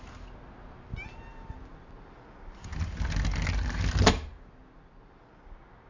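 A cat gives a short meow, then a metal mesh security screen rattles for about a second and a half with jangling metallic ticks, ending in a sharp clack.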